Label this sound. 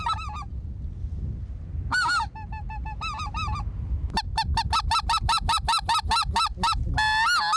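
goose call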